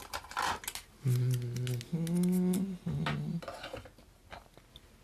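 Clicks and taps from handling a plastic graded-coin slab holding a Buffalo nickel, with the sharpest click just under a second in. Over the middle of it a man hums three held notes, the second the highest, for about two seconds.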